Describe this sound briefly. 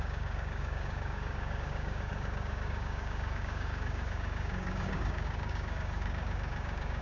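Kubota compact tractor's diesel engine running steadily while its front-end loader raises a large wooden box on pallet forks.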